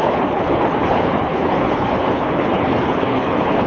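Montreal Metro MR-73 train running, heard from inside the car: a steady, loud rumble of its rubber-tyred running gear and the tunnel.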